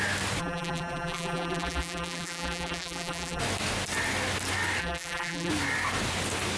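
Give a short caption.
Steady rain falling, with close chewing and the small wet clicks of rice being mixed and eaten by hand over it. A low steady hum runs underneath.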